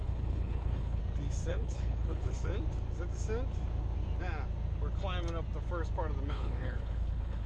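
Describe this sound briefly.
Steady low drone of a semi-truck's engine and tyres, heard inside the cab while cruising at highway speed.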